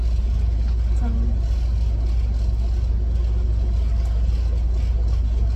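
A steady low hum that does not change, with a brief faint murmur of a voice about a second in.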